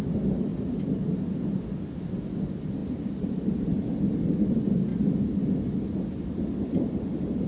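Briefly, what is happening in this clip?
Distant thunder rolling on and on in a low, unbroken rumble that swells and fades.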